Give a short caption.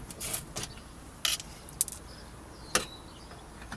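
Irregular sharp clicks and clacks of a small hand tool turning metal quarter-turn fasteners out of a car's plastic engine splash shield.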